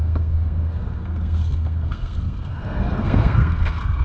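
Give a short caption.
Kick scooter wheels rolling over skatepark concrete: a steady low rumble that swells and eases, with sharp clicks scattered through it.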